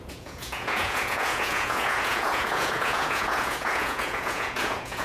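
Audience applause: many hands clapping. It builds up within the first second, holds, and then tapers off near the end.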